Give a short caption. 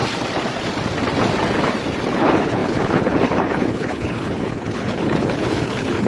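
River boat's engine running steadily, with wind gusting on the microphone.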